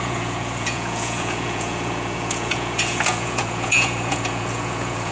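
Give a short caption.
Kubota K008 mini excavator's three-cylinder diesel engine running steadily under hydraulic work, with occasional sharp knocks from the bucket digging and prying at a bush's roots.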